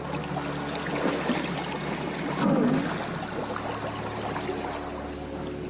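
Shallow river riffle running steadily past a drifting inflatable boat. About two and a half seconds in comes a single loud, brief thump.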